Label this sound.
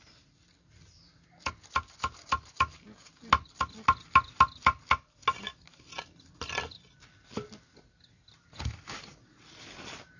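duck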